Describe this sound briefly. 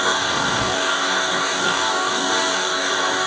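A motor running steadily, a constant hum and whine with several fixed tones, with a few soft knocks over it.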